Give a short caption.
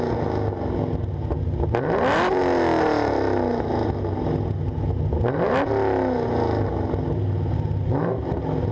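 Chevrolet Camaro LS3 V8 with a 3-inch exhaust and SLP LM2 mufflers, revved from idle while standing still in repeated short blips, each rising and falling back.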